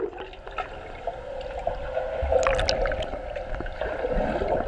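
Swimming pool water heard through a submerged action camera: muffled bubbling and gurgling with a steady hum and a few faint clicks.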